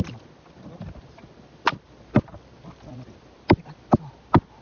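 Hard wooden knocks of split jarrah firewood pieces being handled and tossed, wood striking wood: a few separate clunks, then four in quick succession near the end.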